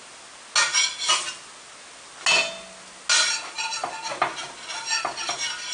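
Slotted metal spatula scraping and tapping against a stainless steel frying pan as pancakes are lifted and turned, with one sharp ringing clank of metal on the pan about two seconds in, followed by a run of quick scrapes and taps.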